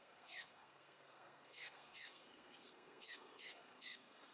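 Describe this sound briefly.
Double-collared seedeater fledgling calling over and over with short, high, downward-sweeping notes.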